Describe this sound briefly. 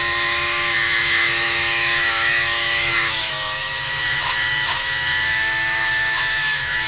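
Electric beard trimmer buzzing as it cuts through a full beard, with scratchy clicks and its pitch shifting now and then.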